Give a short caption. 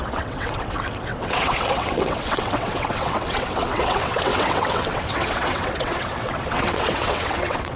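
Mallard ducks splashing and paddling in shallow water in uneven bursts, with occasional quacks.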